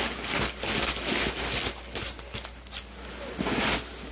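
Bubble wrap and cardboard packing rustling and crinkling under hands digging through a box as a vinyl record is lifted out. The rustling is busiest in the first two seconds, then quieter.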